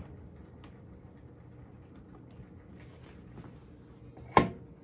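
A single sharp clack near the end with a brief ring, over faint scattered small clicks and quiet room noise.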